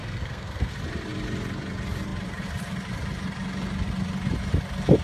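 Pickup truck idling with a steady low hum while its rear bed lift raises the bed; a short knock about five seconds in.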